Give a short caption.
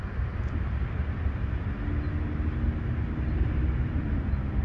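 Outdoor wind rumbling on the microphone ahead of a thunderstorm's gust front, a steady low noise.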